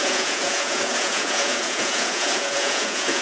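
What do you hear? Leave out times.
Steady, even background hiss with a faint hum that comes and goes.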